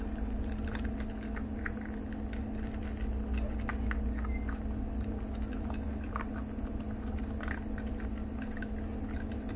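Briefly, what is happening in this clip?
Two dachshund puppies eating dry kibble from a bowl.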